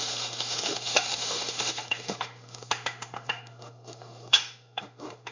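Plastic wrapping crinkling as it is pulled off a monitor-arm clamp base, then a string of light clicks and knocks as the bare metal-and-plastic part is handled, the sharpest about four seconds in. A steady low hum runs underneath.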